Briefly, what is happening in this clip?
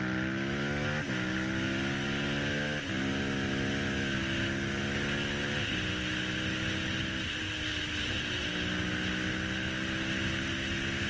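Dinli 450 quad's single-cylinder four-stroke engine pulling through the gears.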